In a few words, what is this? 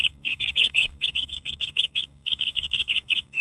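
bird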